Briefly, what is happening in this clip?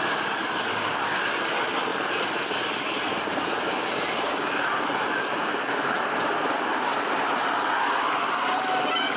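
Race convoy of team cars and motorcycles passing along the street under a steady, loud roar, with an aircraft engine droning overhead throughout.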